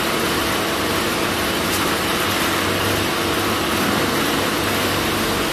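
Peanuts and sugar tumbling in the rotating copper coating pan of a caramelized-nut machine: a steady rushing rattle of nuts over a low hum from the machine.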